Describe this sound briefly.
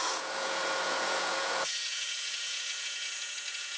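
An oscillating belt sander runs steadily as it grinds the tip of a pine block flat.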